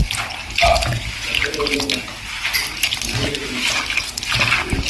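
A bare hand squeezing and stirring chopped tomatoes, tamarind water and spice powders in a clay pot: soft, irregular wet squelching and sloshing.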